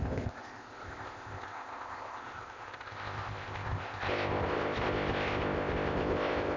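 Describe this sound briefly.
Wind buffeting the microphone over a 150 cc motorcycle riding along a dirt road.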